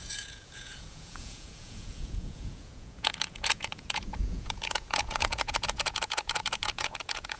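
Instant coffee granules poured from a stick sachet rattling into an empty Snow Peak titanium 300 mug. It is a dense patter of tiny ticks on the thin metal, starting about three seconds in and lasting about five seconds.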